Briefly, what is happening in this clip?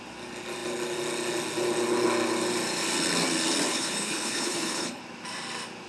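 Wood lathe spinning a wooden spindle blank while a hand-held turning tool cuts it round.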